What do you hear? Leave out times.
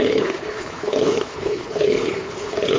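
Fallow deer buck groaning in the rut.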